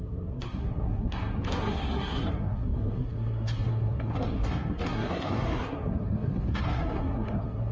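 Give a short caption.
Cordless drill/driver running in a series of short bursts, each spinning up and down with a whine, as it backs screws out of a condenser fan guard. A steady low hum runs underneath.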